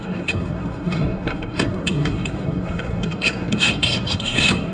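Stamped-metal cover being worked loose and lifted off a small snowmobile carburetor by hand: scattered clicks, scrapes and rubbing of metal on metal.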